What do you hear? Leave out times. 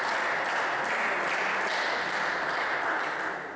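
Spectators applauding in a sports hall between points of a table tennis match.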